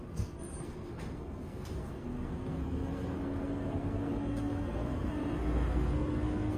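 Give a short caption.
Scania K230UB bus's five-cylinder diesel engine heard from inside the passenger cabin, pulling the bus up to speed with a deep rumble. Its note climbs steadily.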